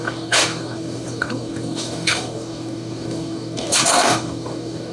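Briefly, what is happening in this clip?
Sparse eating sounds: scattered clicks and taps of a utensil on a plate, with a short scuffle of a drinking bottle, over a steady low hum.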